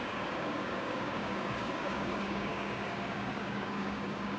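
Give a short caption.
Extractor fan running.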